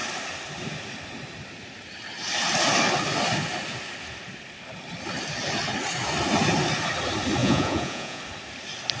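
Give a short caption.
Small Lake Huron waves breaking and washing up on a sandy, pebbly shore.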